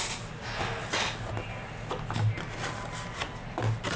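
Small cardboard trading-card hobby boxes being handled, slid and set down on a table: a scattering of light knocks and rubs, about one every second.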